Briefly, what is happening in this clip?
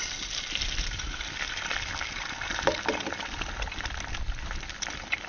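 Quail eggs frying in oil in a hot cast-iron skillet.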